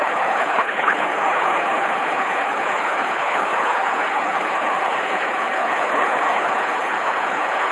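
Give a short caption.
Honda Hornet 250 motorcycle riding at a steady speed, heard from on the bike: an even rushing noise with a faint, level engine note that holds the same pitch throughout.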